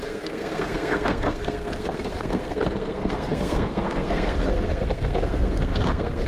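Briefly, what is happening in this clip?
Electric mountain bike descending a dirt trail: wind buffeting the microphone and the tyres rolling over the ground, with scattered knocks and rattles from the bike over bumps.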